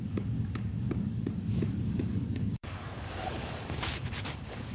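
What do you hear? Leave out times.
Wind buffeting the microphone.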